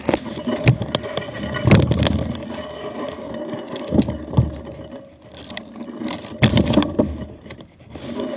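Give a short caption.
Wind buffeting the camera microphone in irregular gusts, with scattered clicks and knocks from a mountain bike being pushed on foot through mud.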